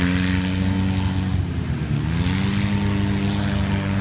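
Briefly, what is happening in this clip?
Side-by-side UTV engine running hard and steady as it drives through mud.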